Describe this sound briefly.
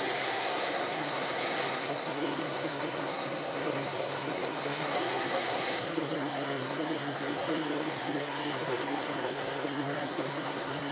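Aircraft cockpit noise in flight: a steady rush of air and engine drone with a constant low hum, heard from inside the aircraft.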